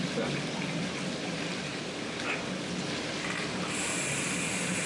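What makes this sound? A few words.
vape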